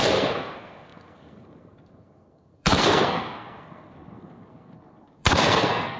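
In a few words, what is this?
shotgun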